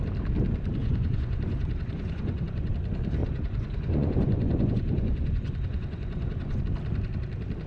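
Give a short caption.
Wind buffeting the microphone on an open skiff at sea, a steady low rumble.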